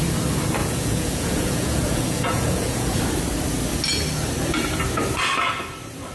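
A few sharp metallic clicks and taps from a hand wrench against the suspension bolts of a new lower control arm, spaced irregularly over a steady workshop hum and hiss. The hum drops away suddenly about five and a half seconds in.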